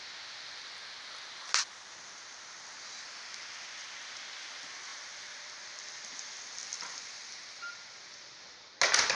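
Steady hiss of room tone from a handheld recording, with a sharp click about one and a half seconds in, then a brief scuffing noise near the end followed by another click.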